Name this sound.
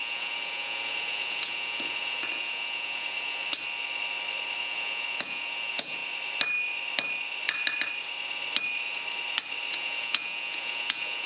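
hammer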